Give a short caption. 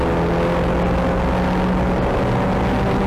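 Race-prepared Mini John Cooper Works Coupe's turbocharged four-cylinder engine heard loud from inside the cabin at racing speed, its pitch climbing and dropping back in steps as it shifts up through the gears.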